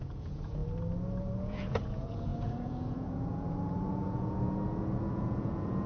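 Lexus RZ 450e dual-motor electric SUV accelerating hard in sport mode, heard from inside the cabin. Several tones climb slowly together in pitch as the speed builds, over rising road and tyre noise; this is the car's simulated engine sound, meant to sound like a 4-cylinder. A single click comes partway through.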